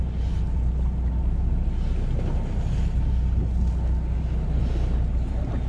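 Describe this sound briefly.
Fishing boat's engine running steadily, a low even drone.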